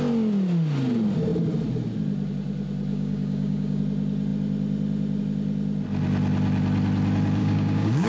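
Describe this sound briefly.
Lamborghini Huracán Performante's 5.2-litre V10 free-revved while parked. It gives a run of quick blips, each climbing and falling straight back.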